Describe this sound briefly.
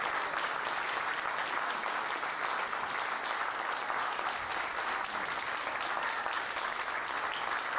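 Audience applauding steadily: dense, sustained clapping from a full hall.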